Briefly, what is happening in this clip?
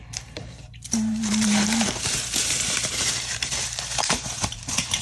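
Bubble wrap and plastic packaging crinkling and rustling as they are handled, with many small crackles.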